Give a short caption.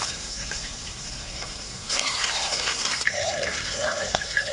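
Chital fish pieces sizzling and spitting in hot oil in a wok, with a metal spatula scraping against the pan as they are turned. The frying hiss breaks off abruptly at a couple of cuts.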